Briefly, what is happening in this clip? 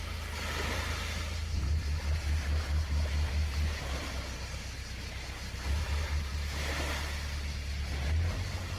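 A motor vehicle's engine running on the move.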